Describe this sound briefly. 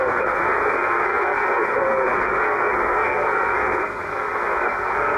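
Icom IC-7200 transceiver's receiver on 20-metre SSB, a loud steady rush of band noise and static that switches on sharply as the transmit key is released. Faint, garbled voices of weak stations answering the call are buried in the noise, too weak to copy.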